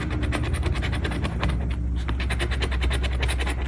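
A coin scratching the latex coating off a paper scratch-off lottery ticket in rapid, even strokes.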